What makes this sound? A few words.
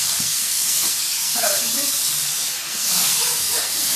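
hiss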